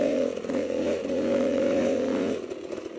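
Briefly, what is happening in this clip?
KTM dirt bike engine revving up and falling back in repeated bursts of throttle under load on a rocky climb.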